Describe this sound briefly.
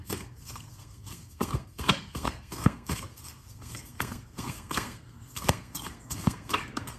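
A deck of tarot cards being shuffled by hand.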